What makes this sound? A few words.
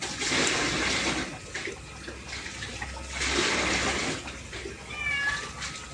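cat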